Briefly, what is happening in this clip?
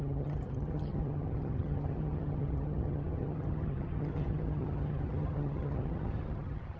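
A vehicle under way.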